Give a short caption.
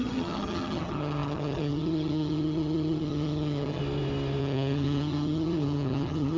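Yamaha Banshee's 350 cc two-stroke twin engine under way.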